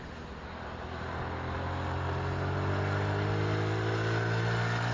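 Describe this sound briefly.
Sport motorcycle engines running on a kart circuit.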